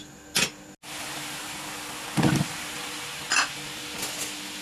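Pot of pla ra (fermented fish) broth boiling with whole Thai round eggplants in it: a steady bubbling hiss that starts about a second in. A dull thud about halfway through and a sharp click just after.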